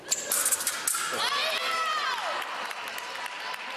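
Sabre blades clashing in a quick run of sharp metallic clicks, then a fencer's loud shout that rises and falls in pitch as a touch is scored.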